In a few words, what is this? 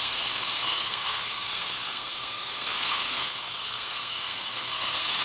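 dental drill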